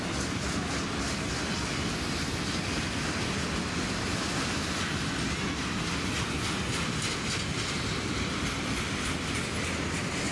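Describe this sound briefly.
Freight train of autorack cars rolling past, a steady noise of wheels running on the rails.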